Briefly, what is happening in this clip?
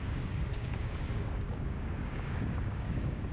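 Steady, loud wind rumble on an action camera's microphone, mixed with the road noise of a car driving.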